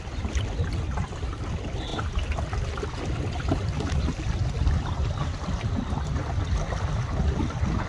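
Wind buffeting the microphone as a steady, uneven low rumble, over light lapping of small waves on the water.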